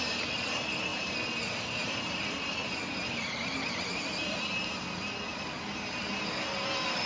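Small outboard motor of a radio-controlled model inflatable boat running at speed, a steady high-pitched whine that wavers slightly in pitch. It fades a little midway, then grows louder near the end as the boat comes closer.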